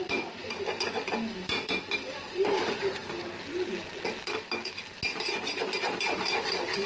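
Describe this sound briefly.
Soaked polao rice frying in oil in a metal pan with a steady sizzle, while a spatula stirs it with frequent irregular clicks and scrapes against the pan. The rice is being toasted in the oil before water goes in.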